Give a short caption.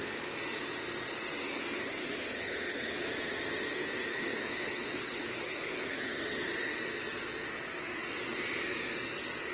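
Shark Apex Powered Lift-Away DuoClean upright vacuum with Zero-M brush roll running while pushed over a low-pile area rug: a loud, steady rush of suction with a high whine that drifts a little in pitch.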